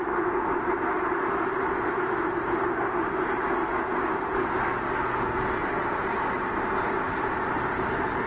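Kawasaki Nippon Sharyo C751B metro train running at a steady speed, heard from inside the car: a constant rumble of wheels on rail mixed with a steady droning hum, with no change in pitch.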